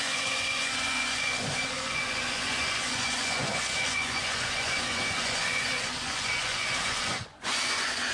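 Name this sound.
air blower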